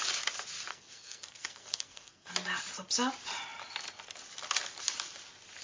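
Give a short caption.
Paper pages and tucked paper inserts of a thick handmade journal rustling and crinkling as they are turned, lifted and slid out. The sound is an irregular run of scrapes and flutters.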